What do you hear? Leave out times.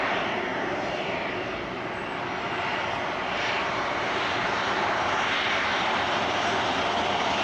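Ryanair Boeing 737-800's CFM56 turbofan engines running at taxi power as the jet rolls slowly along the runway.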